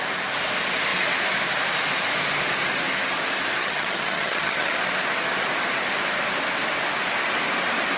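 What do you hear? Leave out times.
Several Marx Commodore Vanderbilt tinplate toy locomotives running together on three-rail track.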